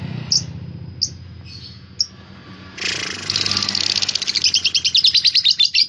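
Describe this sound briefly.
Lovebird chattering in long, very fast trilled runs, the 'ngekek' prized by lovebird keepers, used as a bait call to provoke other lovebirds.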